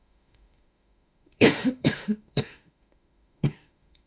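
A woman's short fit of coughing: four coughs, the first and loudest about one and a half seconds in, two more close behind it, and a last one near the end.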